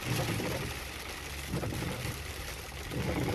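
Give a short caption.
Heavy rain and hail drumming on a car's roof and windscreen as it drives, heard from inside the cabin.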